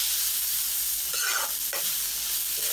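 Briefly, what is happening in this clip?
Sliced onions and garlic sizzling in oil in an aluminium wok while a metal ladle stirs and scrapes the pan with frequent clicks.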